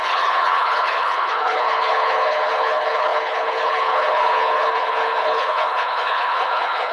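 Model trains running, with a steady, layered mix of tones from the locomotives' onboard sound. Two quick clicks come near the end.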